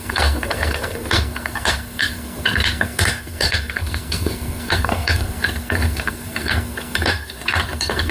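Small screwdriver turning screws out of the metal cooler shroud of an XFX GeForce 8800 GTX graphics card: a string of irregular light clicks and scrapes, roughly one or two a second.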